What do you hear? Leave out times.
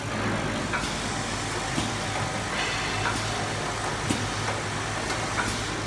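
Soap film wrapping machine running: a steady motor hum under a continual clatter of small clicks and knocks from its feeding and wrapping mechanism.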